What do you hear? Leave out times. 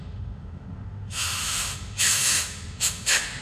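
Aerosol spray can hissing in several short bursts, the last one the loudest, as solvent is sprayed into a freshly tapped thread hole in an engine case to flush out the metal shavings.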